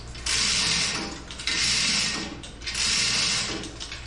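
Hand chain hoist being worked to shift a suspended GM 6.5 diesel engine, ratcheting and rattling in three strokes of about a second each.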